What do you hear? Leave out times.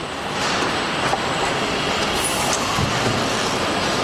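Car-factory assembly-line machinery noise: a dense hiss and clatter with scattered clicks that changes abruptly several times.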